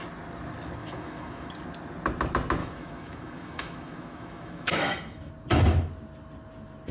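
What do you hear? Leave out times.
Kitchen utensils knocking against a stainless steel soup pot: a few faint clicks.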